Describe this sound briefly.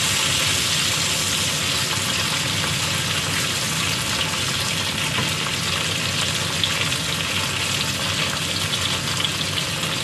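Chicken breast fillets frying in hot oil in a nonstick pan.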